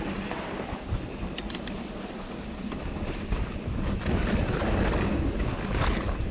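Mountain bike riding down a wet dirt trail: uneven rolling and bumping noise from the tyres and bike, with wind buffeting the handlebar camera's microphone and a few sharp clicks about one and a half seconds in.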